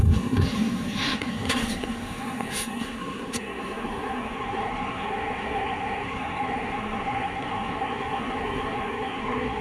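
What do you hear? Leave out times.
Steady electrical hum and whine of the powered-up MPCNC router and its control box's power supply, holding idle.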